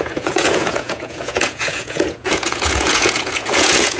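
Cardboard door of an advent calendar being pulled open and a small plastic bag of craft pieces crinkling as it is handled and drawn out, the crinkling louder near the end.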